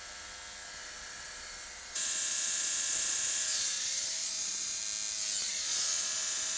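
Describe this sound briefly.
A steady hum of several held tones.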